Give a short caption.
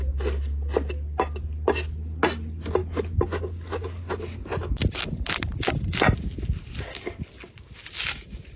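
Large kitchen knife chopping fresh leafy herbs on a wooden cutting board.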